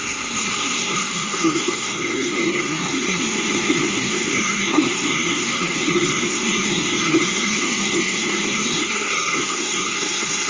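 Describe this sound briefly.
Sawmill saw machinery running steadily with a constant hum and hiss, with a few brief knocks as timber is handled on the saw bench.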